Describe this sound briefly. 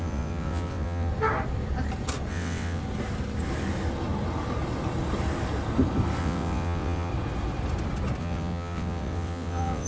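Tour bus engine and road noise heard from inside the cabin: a steady low rumble as the bus drives through city streets, with a few brief passenger voices over it.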